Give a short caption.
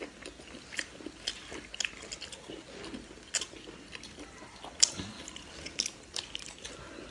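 Close-up chewing and crunching of an oil-fried chili pepper.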